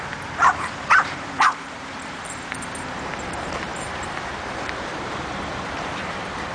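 A small dog barking three times in quick succession, about half a second apart.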